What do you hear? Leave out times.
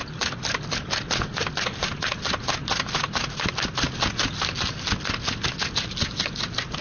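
Kitchen knife chopping vegetables on a cutting board.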